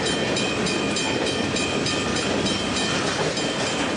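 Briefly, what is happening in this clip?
Loaded coal train rolling past, the freight cars' wheels clicking rapidly over the rails with a steady high-pitched squeal.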